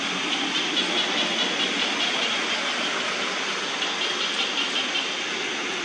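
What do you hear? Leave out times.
Steady hissing background drone.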